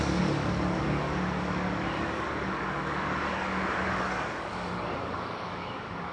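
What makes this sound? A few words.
vehicle engine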